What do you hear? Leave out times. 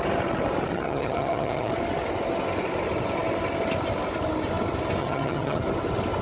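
Mahindra 475 DI tractor's diesel engine running steadily under load while it pulls a tine cultivator through field soil.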